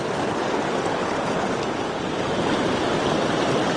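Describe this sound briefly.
Fast, shallow river riffles rushing over rocks: a steady rush of white water.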